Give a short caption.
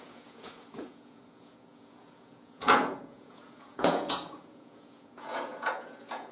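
Scattered metal knocks and clicks of a steel rod, locking pliers and a bench vise being handled while a hook is bent around a socket.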